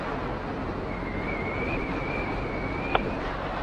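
Steady rush of wind and road noise from riding a Honda CB125R motorcycle. A faint, high, wavering whine runs through the middle, and a single sharp click comes about three seconds in.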